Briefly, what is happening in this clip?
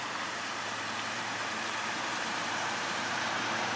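Motorboat engine running as the boat comes closer, growing steadily louder.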